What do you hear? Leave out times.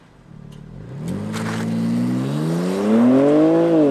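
BMW M2's 3.0-litre twin-turbo inline-six being revved at a standstill: a series of about seven sharp throttle blips.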